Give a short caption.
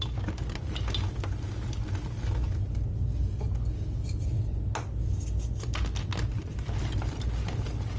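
Homemade reformed gym chalk pieces (gym chalk, cornstarch, acetone and citric acid) crushed and crumbled in both hands: irregular crisp snaps and cracks over a dry crunching as the pieces break down to powder.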